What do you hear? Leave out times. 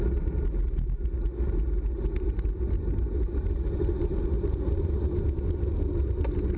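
Steady, loud wind rushing over the microphone of a GoPro mounted on the handlebars of a road bike descending fast, heaviest in the low end and without a break.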